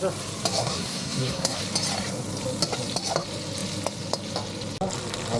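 Food frying and sizzling in a pan, steadily, while it is stirred. A spatula scrapes and knocks against the pan now and then, giving sharp clicks.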